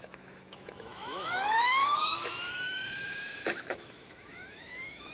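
Radio-controlled car's motor whining, rising steeply in pitch as the car speeds up about a second in, then rising again near the end. Two sharp clicks in between.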